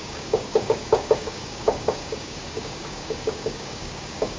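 Marker tapping and scratching on a whiteboard in a string of short, irregular ticks as a word is written.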